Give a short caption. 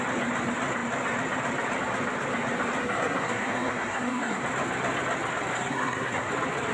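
Large marine diesel engine running in a ship's engine room, loud and steady with a constant hum under dense machinery noise.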